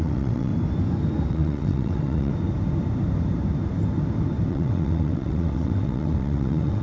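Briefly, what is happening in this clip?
Steady cabin noise of a British Airways Boeing 767-300ER heard from a window seat: the deep, even rumble of its Rolls-Royce RB211 engines and airflow.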